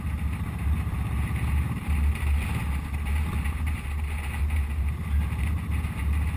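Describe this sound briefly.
Motorcycle engine running at low speed, a low rumble heard from on the bike.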